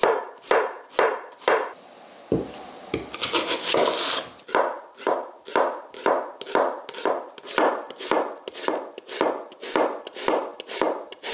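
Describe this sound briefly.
Chef's knife cutting a pointed cabbage on a wooden board.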